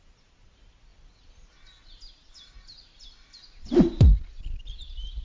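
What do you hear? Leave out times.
Birds chirping in quick succession over a steady low background noise.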